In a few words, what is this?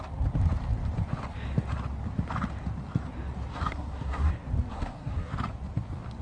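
horse hooves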